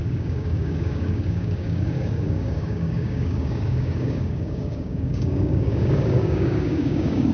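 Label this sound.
motorcycle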